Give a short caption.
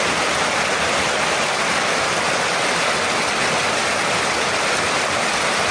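Waterfall: a steady, unbroken rush of falling and splashing water.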